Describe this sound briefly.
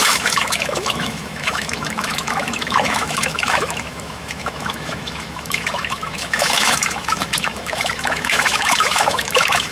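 Fish splashing and thrashing in the water as they are tipped out of a half-submerged keepnet, in irregular bursts of splashing with quieter trickling and lapping water in between.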